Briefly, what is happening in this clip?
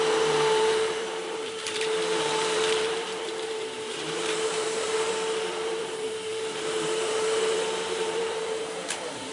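Hoover WindTunnel 12-amp upright vacuum cleaner running while it is pushed back and forth over a rug.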